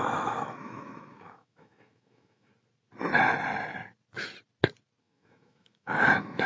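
Breathy voice sounds: three long sighing breaths, with a short breath and a sharp click about four and a half seconds in.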